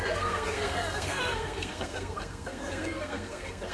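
Indistinct chatter of voices in the background over a steady low hum.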